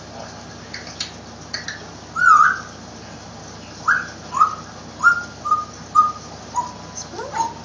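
African grey parrot whistling: one loud warbling note about two and a half seconds in, then a run of short whistles, about two a second, each sliding down in pitch and getting lower toward the end, with one rising whistle near the end.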